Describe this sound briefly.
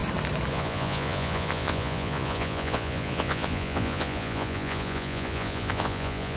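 Steady rain pattering, with many single drops ticking sharply, over a low steady hum from a moving car.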